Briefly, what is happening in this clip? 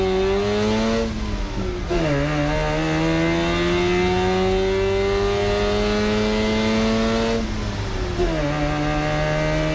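1975 Mazda Rotary Pickup's rotary engine, heard from inside the cab, pulling through the gears.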